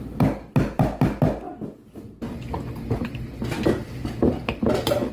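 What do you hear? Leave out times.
A carrot grated by hand on a flat stainless-steel grater over a plastic bowl.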